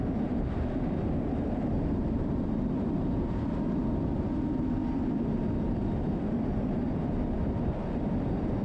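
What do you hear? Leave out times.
Steady loud roar in the cargo hold of a C-130J Super Hercules flying with its rear ramp open: the aircraft's four turboprop engines and the slipstream rushing past the open ramp.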